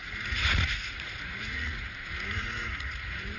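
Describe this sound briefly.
Arctic Cat M8 snowmobile's two-stroke engine running in deep powder, its pitch rising and falling over and over as the throttle is worked, with steady wind and track noise.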